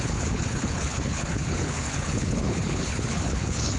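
Fire engines running at a fire scene: a steady low rumble, with wind buffeting the microphone.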